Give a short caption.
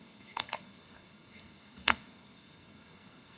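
Computer mouse clicks.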